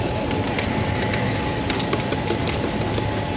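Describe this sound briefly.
Steady outdoor street background noise with a constant faint hum, broken only by a few light clicks.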